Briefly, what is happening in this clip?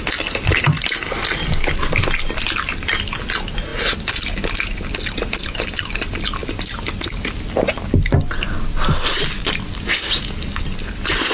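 Close-miked eating of noodles: wet chewing and mouth clicks, with a few longer, louder slurps.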